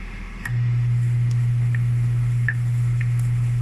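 A floured pork strip laid into hot oil in a frying pan; the frying starts about a second in and carries on steadily, with scattered pops, over a steady low hum.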